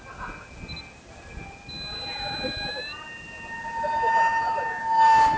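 Electric motor and propeller of a depron SU-35 RC parkjet whining in flight: a faint thin tone that steps up in pitch about two and a half seconds in and grows louder toward the end as the motor is throttled up for a loop. A short rush of noise comes near the end.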